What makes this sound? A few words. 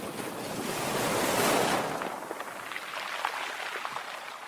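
water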